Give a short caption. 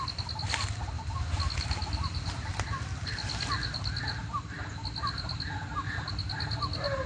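Outdoor chorus of chirping.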